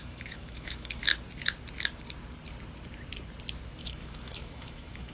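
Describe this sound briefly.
Small dog crunching and chewing crumbled pieces of a dog biscuit.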